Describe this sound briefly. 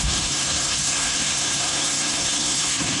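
Kitchen tap running steadily into the sink.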